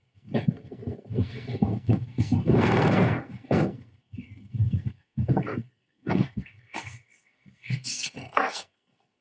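Handling noise at a hobby workbench: irregular thumps and rubbing as the camera is moved and bumped about, with short scratchy sounds near the end.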